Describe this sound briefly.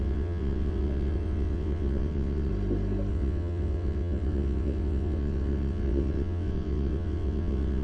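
Steady low hum of running fish-tank equipment, with the bubbling of an air-driven filter in the tank.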